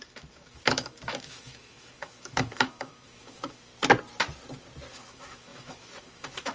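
Scattered clicks and knocks of a hand screwdriver working the screws out of a plastic leaf blower housing, with the housing being handled and shifted on the bench. The sharpest click comes about four seconds in.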